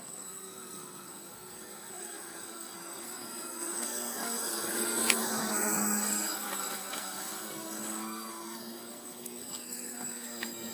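Foam RC airplane's motor and propeller whining in flight, growing louder to a peak about halfway through as it passes, then fading.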